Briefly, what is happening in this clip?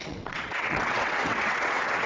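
Audience applauding.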